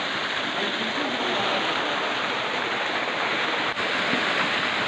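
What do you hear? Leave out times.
A small waterfall pouring through a narrow rock opening into a cave and splashing onto the rocks below: a steady, even rush of falling water.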